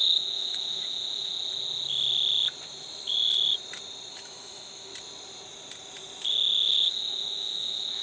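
Crickets trilling steadily at two high pitches, the lower trill growing louder in short stretches several times, for about half a second each.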